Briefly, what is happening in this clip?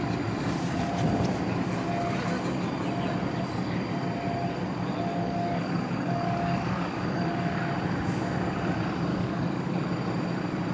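Steady low hum of heavy engine noise.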